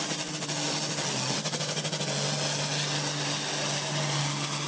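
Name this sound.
tractor engine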